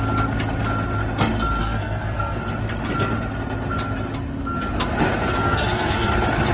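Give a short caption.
John Deere 35G mini excavator with its diesel engine running steadily under hydraulic load.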